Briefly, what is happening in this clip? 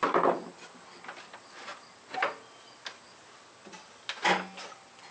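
Spring-loaded metal leaf latch of a Broyhill Brasilia dining table being lifted and let go by hand: a handful of light metal clicks and clacks.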